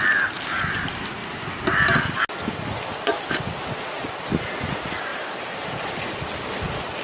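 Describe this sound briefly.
A metal ladle scooping rice from an aluminium pot and knocking on it in a few sharp clinks, with foil pouches rustling as they are handled and filled.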